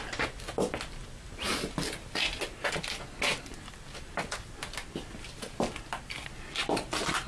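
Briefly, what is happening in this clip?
Scattered light knocks, clicks and rustling from a camera being carried and things being handled.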